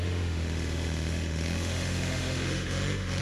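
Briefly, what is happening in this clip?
Four-wheeler (ATV) engine revving as it drives through mud, its pitch rising and falling again and again.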